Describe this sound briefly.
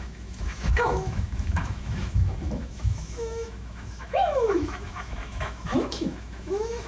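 Airedale terrier puppy panting, with scattered short soft vocal sounds, one sliding down in pitch, and brief knocks of movement.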